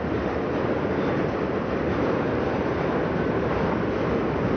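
Freight train's autorack cars rolling past: a steady, loud rumble and rattle of steel wheels on the rails.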